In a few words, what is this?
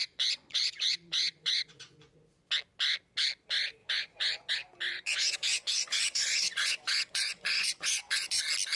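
budgie chick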